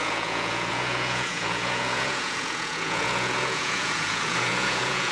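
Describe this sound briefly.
Farm tractor engines running hard in a race, the engine note stepping up and down in pitch as they accelerate.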